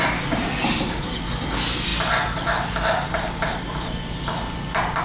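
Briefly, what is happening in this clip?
Pencil scratching on paper in short strokes as someone writes or sketches.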